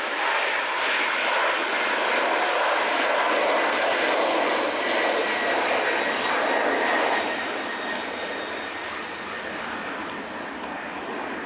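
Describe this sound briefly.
Boeing 747-400 freighter's four turbofan engines at takeoff power as it climbs out.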